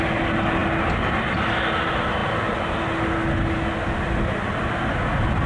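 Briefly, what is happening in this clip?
Airbus A380-861's four Engine Alliance GP7200 turbofans at takeoff thrust as the jet lifts off and climbs away: a steady, even jet noise.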